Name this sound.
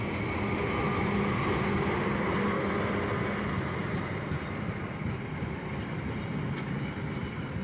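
rail machinery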